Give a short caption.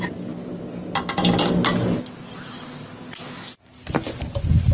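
Metal motorcycle parts clinking and knocking as they are handled, including a chrome exhaust pipe being set down and fitted.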